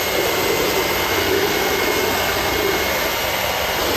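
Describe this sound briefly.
CRUIFU cordless rechargeable pressure washer running steadily: its battery-powered pump gives a low hum with a thin high whine over the hiss of the water jet spraying vinyl siding.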